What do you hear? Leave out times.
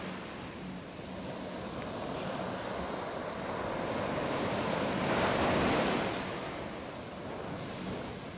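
Ocean surf washing onto the shore.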